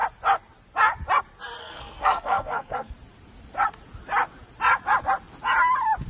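Sulphur-crested cockatoo barking like a dog: a quick, uneven run of short barks. A low rumble comes in near the end.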